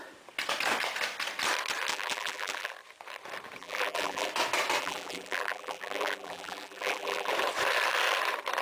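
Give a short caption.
Paintball markers firing in rapid volleys, a fast rattle of sharp pops.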